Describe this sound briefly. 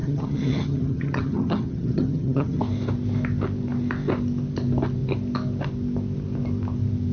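A person chewing food with the mouth closed: soft, irregular wet mouth clicks, heard over a steady low hum.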